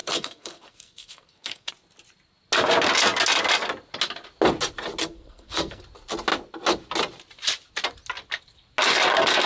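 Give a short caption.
Machete splitting green bamboo into strips: sharp knocks of the blade on the cane, and three longer crackling tears as a split runs down its length.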